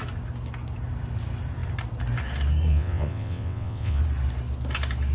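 Hands wrapping electrical tape around headlight wire connectors, with a few faint crackles and ticks from the tape. Under it a low rumble runs throughout and swells about halfway through, the loudest sound.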